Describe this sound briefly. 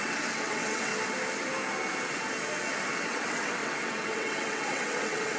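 A CNC router's 13.5 kW air-cooled spindle running at speed: a steady rushing noise with faint tones above it.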